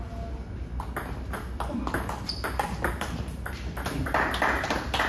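Table tennis rally: the plastic ball clicking off the paddles and bouncing on the table in quick alternation, about two or three clicks a second, louder in the last second or so.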